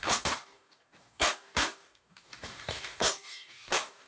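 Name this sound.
pistol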